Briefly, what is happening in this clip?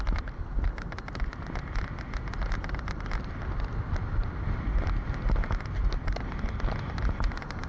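Alpine coaster sled running down its steel tube track: a steady low rumble from the wheels on the rails, with many quick clicks and rattles.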